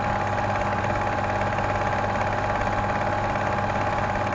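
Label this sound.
machine hum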